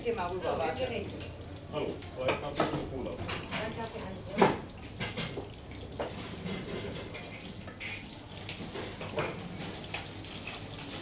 Schönenberg - Motorradtreff, Imbiss / bikers diner
21.05.2009 currywurst, pommes, mayo, senf, burger, cola, kaffee - reger betrieb in der raststätte / busy resting place
Schönenberg, Ruppichteroth, Germany, 21 May 2009, ~14:00